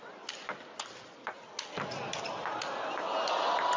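Table tennis rally: the plastic ball clicks sharply off the bats and the table, about three hits a second. The crowd noise swells steadily through the second half as the rally goes on.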